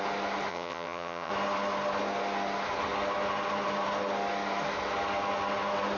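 Electric hand mixer running at a steady speed, its beaters working a thick dough in a metal bowl: an even motor hum.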